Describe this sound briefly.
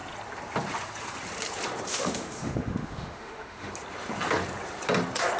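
Water sloshing and splashing in a metal tub as a brown bear moves about in it and handles a garden hose, in irregular bursts.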